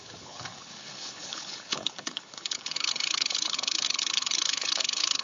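Fishing reel clicking, a few scattered clicks at first, then a fast, steady ticking from about halfway through as line is reeled or pulled off the reel.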